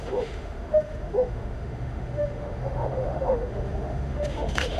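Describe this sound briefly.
Metal spreader scraping body filler across a car's rear wheel arch.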